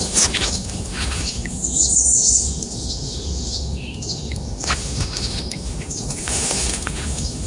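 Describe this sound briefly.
Songbirds singing.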